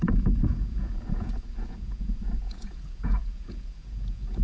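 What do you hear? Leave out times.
Irregular knocks and thumps on a plastic Wilderness Systems fishing kayak's hull, over a steady low rumble of water against the boat.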